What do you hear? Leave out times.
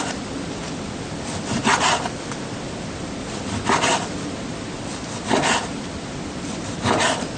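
Kitchen knife slicing through raw pork belly and knocking down on a wooden cutting board, five cuts at an even pace, each a short drawing stroke ending in a knock.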